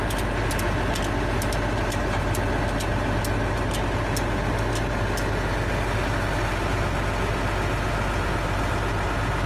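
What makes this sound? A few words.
tractor engine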